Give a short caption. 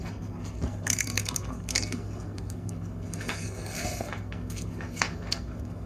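Close-up eating sounds of a person sucking on and biting pieces of crab: wet, sucky mouth noises and scattered clicks.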